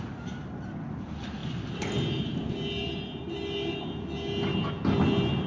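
Vehicle horn sounding in several blasts with short gaps, starting about one and a half seconds in, over street noise.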